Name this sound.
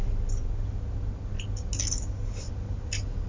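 sewing machine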